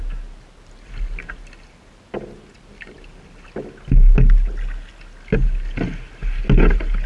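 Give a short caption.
Kayak paddling on calm water: about eight paddle strokes at uneven intervals, each a splash with a dull low thump, from a Pelican Quest 100 sit-in plastic kayak.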